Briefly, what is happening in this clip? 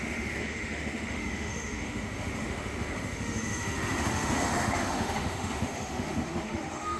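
Steady low engine rumble of a heavily loaded 14-tyre lorry working slowly round a hill-road bend.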